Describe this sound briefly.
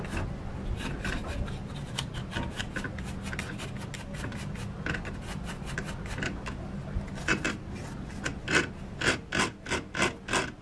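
A brush scrubbing oily grime off the metal works and housing of an old Hasler Bern railway speedometer, in quick back-and-forth scratching strokes.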